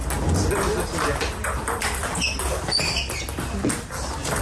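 Scattered light clicks and knocks of table tennis balls and footsteps in a sports hall between points, with a brief high squeak about three seconds in.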